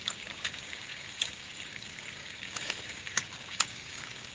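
Crisp young ambarella (kedondong) fruit being bitten and chewed: a few irregular sharp crunching clicks over a steady low hiss.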